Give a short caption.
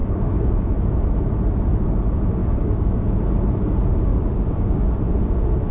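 Steady low rumble of a car cruising at highway speed, heard from inside the cabin: tyre, road and engine noise.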